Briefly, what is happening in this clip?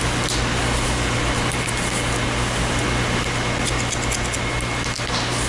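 Hair-cutting scissors snipping hair in short runs of quick, sharp clicks, over a loud steady low hum.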